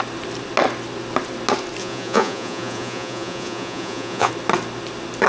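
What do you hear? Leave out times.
Dishes and metal utensils clinking.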